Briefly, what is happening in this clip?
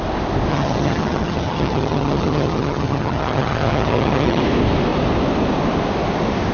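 Sea surf breaking and washing against a rocky shore, a continuous loud rush, with wind buffeting the microphone.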